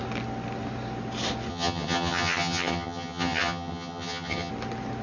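A small kitchen knife sawing through lemons to cut them in half: a run of short rasping strokes in the middle, with the blade scraping on the paper plate beneath.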